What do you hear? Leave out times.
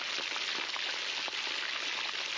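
Two whole red snappers deep-frying in hot coconut oil: steady sizzling and crackling.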